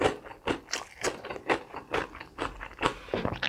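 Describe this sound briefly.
Close-up chewing and crunching of a mouthful of rice, curry and raw cucumber eaten by hand, with many irregular crisp clicks.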